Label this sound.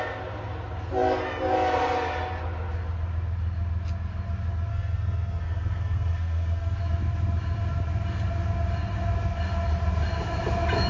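train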